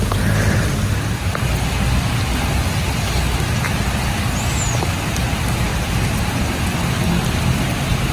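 Steady outdoor ambience: an even rushing noise with a low rumble underneath and a few faint ticks.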